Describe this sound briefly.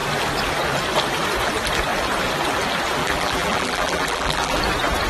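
Creek water flowing, a faint, steady rush.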